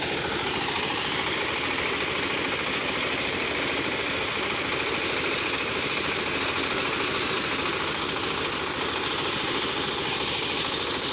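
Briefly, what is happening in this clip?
Small single-cylinder diesel engine driving a paddy threshing machine, running steadily and loudly while rice sheaves are fed through the threshing drum.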